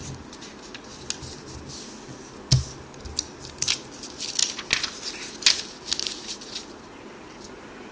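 Origami paper being folded and creased by hand: short, crisp crackles and rustles as the folds are pressed down, with a thump against the table about two and a half seconds in.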